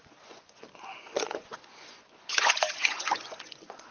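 Water splashing and sloshing beside a kayak as a live mackerel bait is dropped into the sea, with the loudest burst of splashing a little past halfway.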